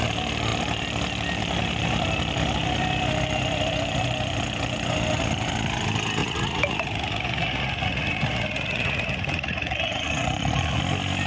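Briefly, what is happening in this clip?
Diesel tractor engines working under heavy load as a Swaraj 744 XT hauls a fully loaded earth trolley with a Mahindra 575 DI assisting.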